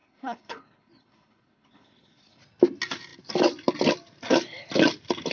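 A metal ladle stirring puffed rice coated in date molasses inside an aluminium pot. About two and a half seconds in comes a run of about ten scraping, crunching strokes, roughly three a second.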